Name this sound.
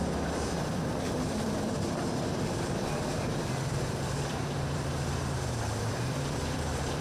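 boat engine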